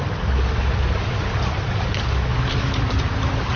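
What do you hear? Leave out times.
Small rocky creek running, with the low, uneven rumble of the jostled camera microphone underneath.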